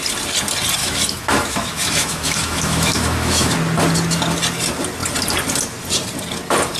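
Wooden spoon stirring water and oil in a ceramic bowl: the liquid swishes and sloshes, with two sharp knocks of the spoon against the bowl, about one and a half seconds in and near the end.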